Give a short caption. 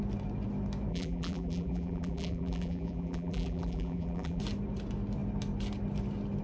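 A deck of oracle cards being shuffled by hand: a run of irregular crisp clicks and flicks as the cards are riffled and slid against each other, over a steady low hum.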